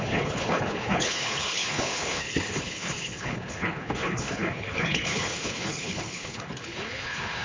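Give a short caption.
A train running past on the rails, wheels rumbling and clattering over the track.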